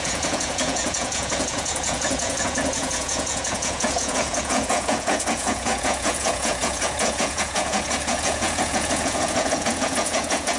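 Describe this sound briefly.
Diesel engine running at a steady idle with a fast, even knocking beat.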